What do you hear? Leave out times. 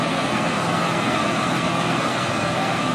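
Heavy diesel engines idling steadily while a fertilizer tender truck's conveyor loads a John Deere R4038 spreader's hopper.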